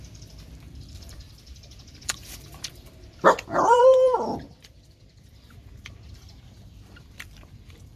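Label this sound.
dog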